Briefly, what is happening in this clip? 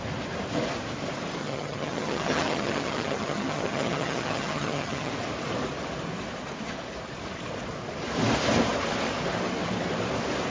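Sea water rushing and splashing past a moving boat's hull, with wind buffeting the microphone.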